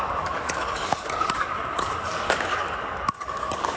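Scattered sharp pops of pickleball paddles striking plastic balls and balls bouncing on hard courts, irregular and about a dozen of them, over a steady background hum.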